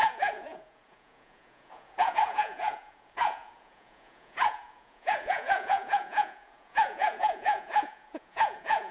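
Dogs barking: short, sharp, fairly high barks, a few single ones at first, then quick runs of several barks a second from about five seconds in, with brief gaps between the runs.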